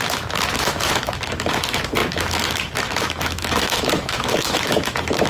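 Crinkly plastic packaging crumpled and handled, a dense, continuous run of small crackles, made on purpose as an ASMR sound.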